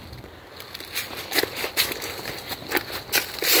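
Footsteps: a string of soft, irregular crunching steps that begins about a second in.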